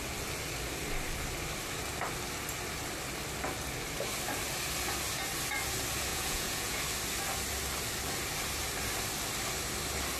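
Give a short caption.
Julienned vegetables stir-frying in a nonstick pot.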